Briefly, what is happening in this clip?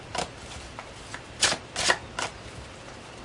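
Tarot cards being handled on a wooden table: about half a dozen short, irregularly spaced card swishes and taps.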